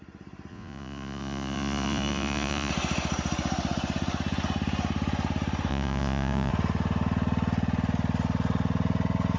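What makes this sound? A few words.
lawn mower engine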